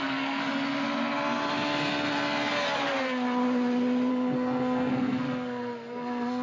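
Škoda Fabia rally car's engine held at high revs through a corner. Its pitch steps down once about three seconds in and then holds steady.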